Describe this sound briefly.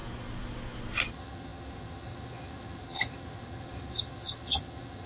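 Typing on a computer keyboard: a few scattered keystrokes.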